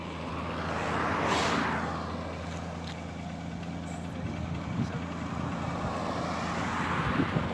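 Two road vehicles passing at speed on a highway, one after another: a swell of tyre and engine noise that rises and falls, loudest about a second in, then a second pass building to its loudest near the end.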